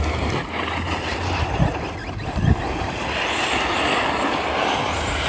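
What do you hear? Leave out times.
Arrma Fireteam 6S radio-controlled truck driving over loose gravel: a steady whirring run of its brushless motor and tyres throwing stones, with wind buffeting the microphone.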